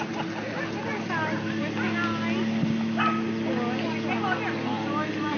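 Dogs barking at a distance with faint, indistinct voices, over a steady low hum.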